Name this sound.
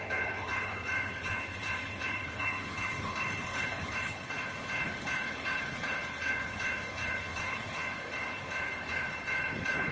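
crossing bell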